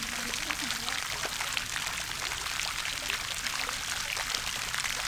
Back Ln, Malton, UK - fountainette ... again ...
fountainette again ... SASS on tripod ... movement of the plume of water by a gentle wind ...